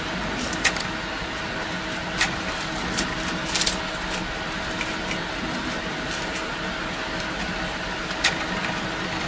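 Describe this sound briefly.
Steady background hum with a few constant tones, and scattered light clicks and ticks from gloved hands handling the black-coated bayonet blade.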